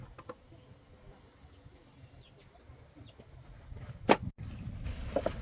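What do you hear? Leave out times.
Metal tool work on a small single-cylinder diesel engine: faint clinks under a quiet outdoor background with a few bird chirps.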